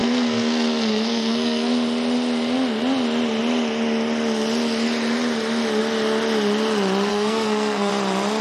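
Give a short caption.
Diesel Dodge Ram pulling truck at full throttle dragging a weight-transfer sled.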